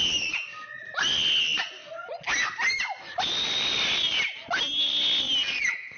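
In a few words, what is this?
scream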